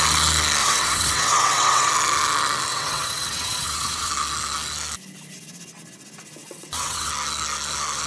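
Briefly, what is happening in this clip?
Electric rotary polisher running with a polishing pad pressed on a painted motorcycle fuel tank: a steady motor whir with the hiss of the spinning pad.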